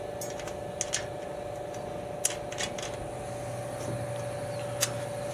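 A few small, sparse metallic clicks and taps as a bolt and steel hinge are handled against an aluminum pipe frame, over a steady low hum.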